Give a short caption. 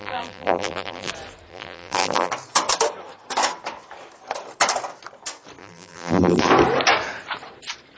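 A string of light, scattered knocks and clicks.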